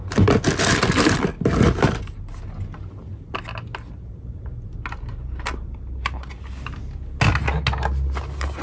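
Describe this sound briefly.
Small clicks and light knocks of toy ambulances being handled and turned over in the hands.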